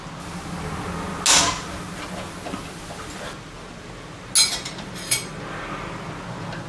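Steel bonsai root cutters snapping through a thick Japanese maple root once, sharply, about one and a half seconds in. Later come a few lighter clicks and knocks, with a faint rustle of dry roots being handled.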